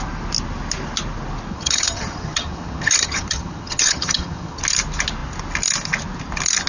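Socket ratchet clicking in short bursts about once a second as the handle is swung back and forth, with a few single clicks before the bursts start. It is turning a spark plug out anticlockwise through a 16 mm socket on an extension bar.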